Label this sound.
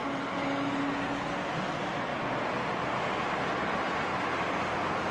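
engine noise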